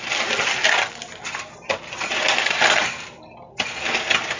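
A wooden-handled digging tool scraping and chopping into loose dirt and rubble in repeated gritty strokes, in three short bouts with a brief pause a little after three seconds in.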